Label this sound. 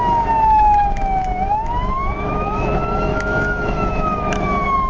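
siren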